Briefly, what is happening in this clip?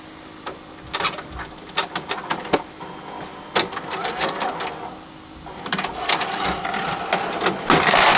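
Scattered sharp clicks and short rustles.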